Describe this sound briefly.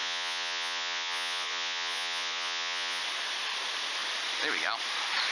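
Steady rushing of water pouring over and below a spillway, a constant even hiss of falling water.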